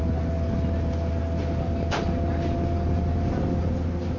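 1999 Nova Bus RTS's Cummins ISC diesel engine idling steadily: a deep hum with a steady whine over it, and one sharp click about one and a half seconds in.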